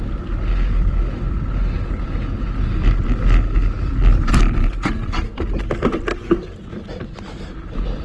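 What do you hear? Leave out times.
Mountain bike riding on dirt singletrack: wind buffeting the action-camera microphone over the rattle and crunch of the bike and its tyres.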